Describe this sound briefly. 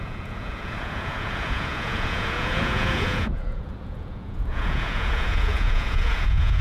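Open campfire crackling with scattered sharp pops.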